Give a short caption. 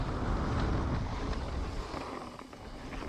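Trek Slash 9.9 enduro mountain bike descending a dirt trail: wind rushing over the microphone and tyres rumbling over the ground, with frequent sharp clicks and knocks of the bike rattling.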